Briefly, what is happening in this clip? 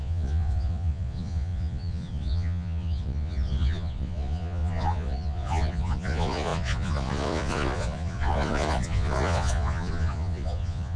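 Sea water sloshing and splashing in short irregular bursts as a person wades into calm shallow water, over a steady low rumble.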